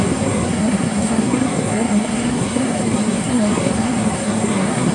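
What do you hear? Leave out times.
A pan of spiced ghee, pineapple and milk liquid boiling over a gas burner: a steady, even hiss with no breaks.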